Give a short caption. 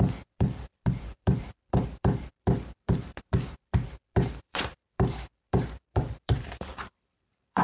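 Paper being handled.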